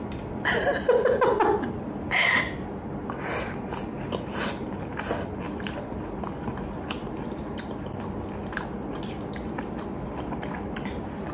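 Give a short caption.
Close-up eating sounds.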